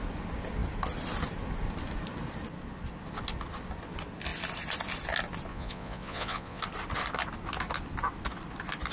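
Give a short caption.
Clear plastic packaging crinkling and crackling in the hands as true-wireless earbuds and their charging case are unpacked.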